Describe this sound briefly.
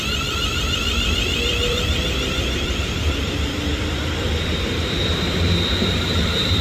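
Class 350 Desiro electric multiple unit running slowly alongside the platform. Its traction motors give a whine of several steady high tones over a low rumble, growing louder as it comes closer.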